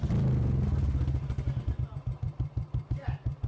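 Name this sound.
motorcycle engine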